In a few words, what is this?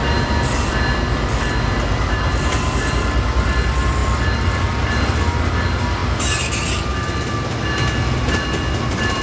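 diesel locomotive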